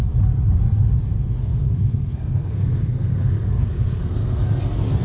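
Car driving, a steady low rumble of engine and road noise.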